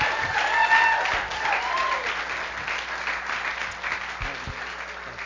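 Congregation applauding, the clapping fading away steadily over several seconds.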